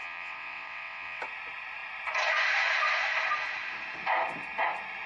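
Sound decoder of a Märklin 55077 gauge 1 BR 78 steam locomotive model playing steam sounds through its loudspeaker as the model starts moving: a steady background hiss, a longer hiss of steam about two seconds in, then three separate chuffs near the end, timed to the wheels by a Hall sensor.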